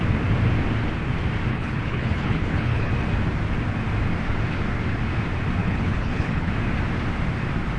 Fishermans Bothy, Isle of Mull, UK - Raging storm from inside bothy on Kilfinichen Bay
I awoke to the wonderful sound of a storm raging outside the bothy I was staying in, with the dying embers from the wood burning stove to keep warm it was a delight to listen to. Sony M10 boundary array.
Scotland, United Kingdom